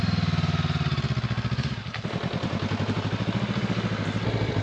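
Honda CB500X parallel-twin motorcycle engine running steadily with an even pulsing beat, dipping briefly about two seconds in.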